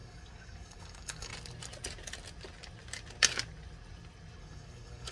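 Plastic bait package being handled and opened: a scatter of small crinkles and crackles, with one sharper snap about three seconds in.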